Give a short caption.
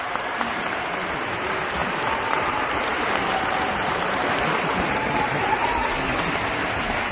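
Audience applauding steadily in a concert hall.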